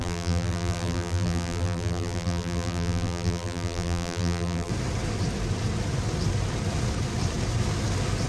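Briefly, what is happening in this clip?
Heavy downpour of rain beating on a car, heard from inside the moving car over steady road and engine rumble.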